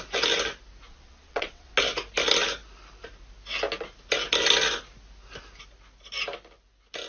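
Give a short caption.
Steel pet food bowl scraped and knocked across a wooden floor by a cat's paw, in about a dozen short uneven bursts.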